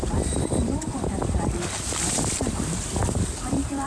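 Wind buffeting the microphone and sea noise on a fishing boat, with many short knocks and a hissing rush of water about two seconds in. People are talking in the background.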